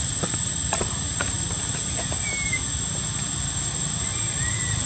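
Outdoor ambience: a steady low rumble and a steady high-pitched whine, with a few faint clicks in the first second and a half and two short falling chirps, one a little over two seconds in and one near the end.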